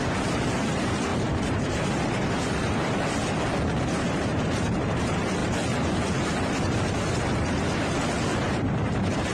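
Blizzard wind blasting over a phone microphone: a loud, steady rush of wind noise that buffets the mic close to its limit.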